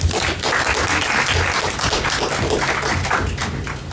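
Light applause from a small audience, a thin patter of hand claps that fades away toward the end.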